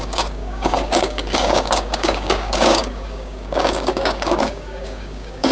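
Rapid small clicks and scratches from a phone circuit board and small tools being handled on a rubber repair mat, in two flurries, with a sharp tap about four seconds in and another near the end. A low steady hum runs underneath.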